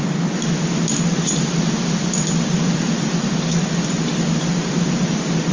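A few faint, sparse metallic clicks as a tap is handled and tightened in a hand-held T-bar tap wrench, over a steady low background hum.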